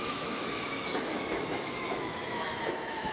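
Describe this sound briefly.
New York City Subway R160 train pulling into the station and braking to a stop.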